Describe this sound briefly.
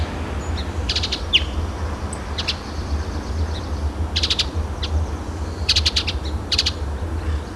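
Western bluebird giving short, sharp calls again and again at uneven intervals.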